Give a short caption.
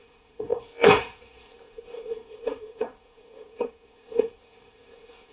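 Wooden workpieces being handled and knocked against each other on a workbench.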